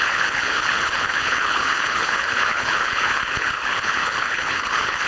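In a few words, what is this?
crowd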